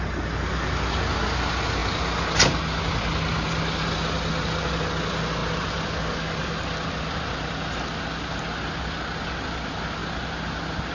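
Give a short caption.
MAN TGX 26.500's 12.4-litre straight-six diesel idling steadily in neutral, a constant low hum.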